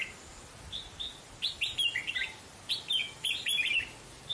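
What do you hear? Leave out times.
Caged red-whiskered bulbul calling over and over.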